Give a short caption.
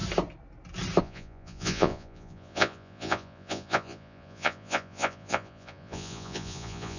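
A knife chopping an onion on a plastic cutting board.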